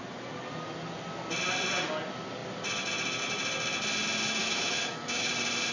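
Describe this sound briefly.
Excimer laser firing during LASIK corneal reshaping.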